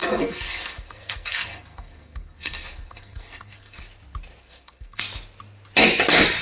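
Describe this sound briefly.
Diagonal cutters working on electrical wire, with hands handling the wires.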